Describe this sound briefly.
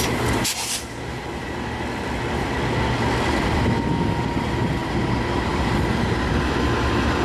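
GE C44-9W diesel locomotive with its 16-cylinder engine idling steadily.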